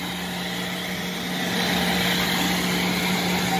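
Nissan Patrol Y60's RD28T turbodiesel straight-six running hard under heavy load in deep mud, held at steady revs; the note swells a little about a second in.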